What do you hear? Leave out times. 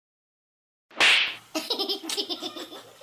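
Silence.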